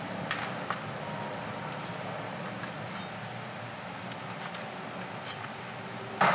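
Chef's knife cutting through raw chicken wing joints onto a plastic cutting board: a few light knocks, then one louder chop near the end, over a steady background hiss.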